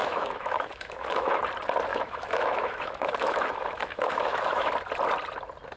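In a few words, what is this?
water splashing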